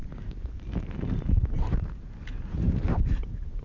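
Camera and microphone handling noise: a low rumble with scattered short knocks and rustles as the camera is moved under the car.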